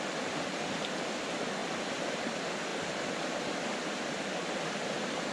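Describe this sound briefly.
Mountain stream water rushing, a steady, even rush with no breaks.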